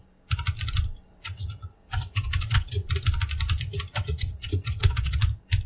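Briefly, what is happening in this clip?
Computer keyboard typing: rapid keystrokes in short runs with brief pauses between words.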